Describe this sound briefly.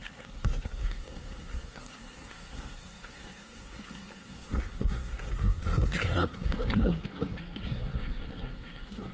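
Wind buffeting the microphone of a walking camera in gusts of low rumble, with footsteps on a dirt path.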